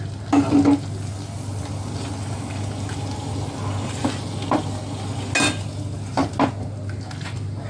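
Hot water poured into a frying masala in a non-stick frying pan, then stirred with a spatula, with light sizzling over a steady low hum. Several sharp knocks of the spatula against the pan, the loudest about five seconds in.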